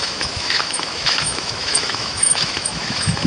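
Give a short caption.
A steady high-pitched drone throughout, with scattered short high chirps and faint, irregular footsteps on grass.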